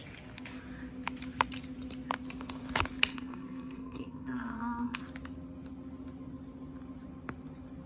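Knocks and clicks from a phone camera being handled, over the steady hum of a kitchen appliance. A short wavering, voice-like sound comes about halfway through.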